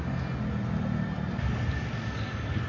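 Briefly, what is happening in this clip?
Road traffic on a city street: vehicle engines running and passing, a steady low rumble.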